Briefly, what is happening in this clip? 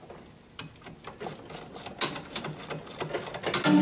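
Socket ratchet wrench clicking rapidly as bolts on a snowblower's carburetor bracket are run in and tightened.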